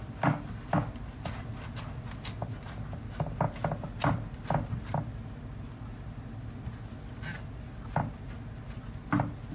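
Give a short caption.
Metal pizza pan knocking and tapping as hands press and stretch dough out across it: scattered sharp taps in small clusters over a faint steady background.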